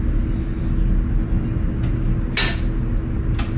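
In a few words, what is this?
metal bracket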